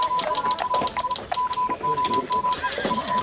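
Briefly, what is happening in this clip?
Morse code beeping: one steady pitch keyed on and off in short and long pulses, over a fast, even clatter of telegraph clicks.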